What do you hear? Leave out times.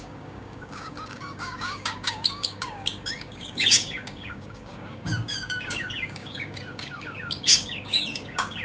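Budgerigars chattering in a courting pair: a warbling run of chirps and short, sharp squawks.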